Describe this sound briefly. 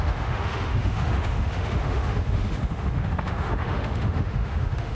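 Wind buffeting the microphone of a camera riding along on a mountain bike, mixed with the rumble and rattle of the bike over the trail.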